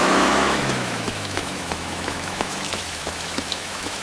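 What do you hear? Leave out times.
Steady heavy rain falling on hard surfaces, with scattered drop taps.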